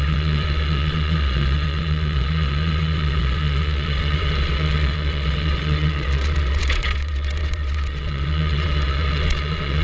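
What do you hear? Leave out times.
Vespa GTS 300 ie scooter's single-cylinder four-stroke engine running on the move, a steady drone whose note falls away briefly a few times.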